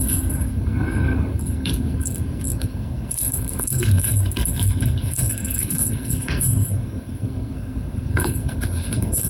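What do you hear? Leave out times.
A kitten's claws scratching and catching on a sisal-rope scratching post in short bursts, with light taps and soft thumps of its paws and body on the post base and rug.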